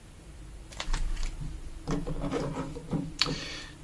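Hands handling a Lego sticker sheet on a tabletop: a few light clicks about a second in, then soft rubbing and a brief papery rasp near the end.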